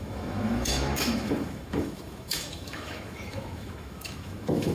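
Hand-eating sounds: fingers squishing and mixing rice with dal and greens on steel plates, with chewing and a few sharp clicks and smacks.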